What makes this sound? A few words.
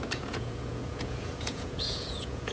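computer mouse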